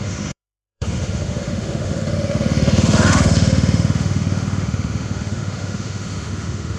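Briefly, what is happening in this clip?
A motor vehicle engine running steadily.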